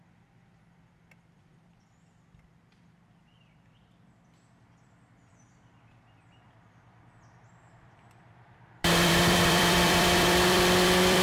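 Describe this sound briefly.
Yamaha FZR1000 inline-four motorcycle engine. After a stretch of faint low hum with a few bird chirps, the engine and wind rush jump in very loud at steady cruising speed, heard from close beside the rear wheel.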